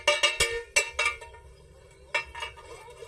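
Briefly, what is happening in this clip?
A chipping hammer rapping on a fresh stick weld around a steel pipe joint, knocking off the slag.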